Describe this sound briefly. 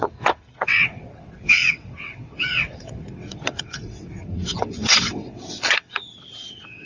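Sharp clicks and taps from handling and cutting a red block on a wooden board.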